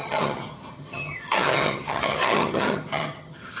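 Someone rummaging in a kitchen cupboard for a plate: a door moving and dishes knocking and rattling together, loudest about one and a half and two and a half seconds in.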